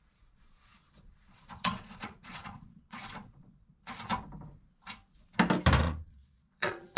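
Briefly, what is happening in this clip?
Motorcycle exhaust pipe and silencer being handled and pushed together at a workbench: an irregular run of metal knocks, clunks and scraping.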